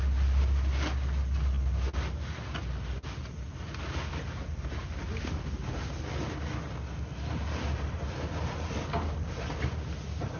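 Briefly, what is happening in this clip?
Rustling of clothing and handling noise on the phone's microphone as the person moves about close to it.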